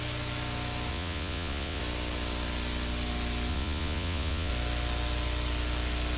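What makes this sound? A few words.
aircraft engine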